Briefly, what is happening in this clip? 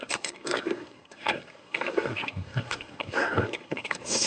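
Carrera Hellcat mountain bike rolling over a rough dirt trail.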